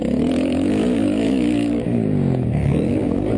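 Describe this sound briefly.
Dirt bike engine racing on a motocross track, heard from a helmet-mounted camera: the revs climb and drop over and over as the rider accelerates, shifts and slows for turns.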